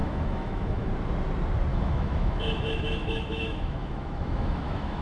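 Steady low rumble of a car driving. Just past halfway through, a vehicle horn sounds once for about a second, its tone fluttering.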